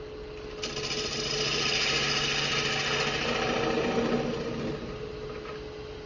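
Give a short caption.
Powermatic wood lathe running with a steady motor hum while a turning tool cuts into the spinning walnut bowl blank, hollowing the inside. There are several passes of cutting noise.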